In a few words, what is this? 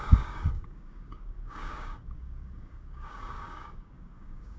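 breathing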